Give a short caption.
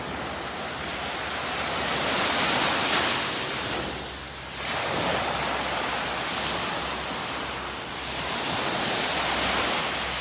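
Small waves breaking and washing up a sandy beach.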